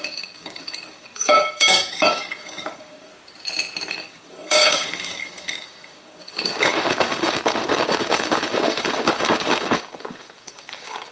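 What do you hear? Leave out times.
Crunchy baked oat granola clusters pouring and rattling into a glass jar from a glass bowl, in two long spells, with sharp clinks of glass knocking against glass in between.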